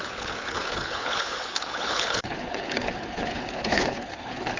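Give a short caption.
Onboard sound of a fast RC car running over icy, gravelly snow: rough tyre and chassis noise with scattered knocks.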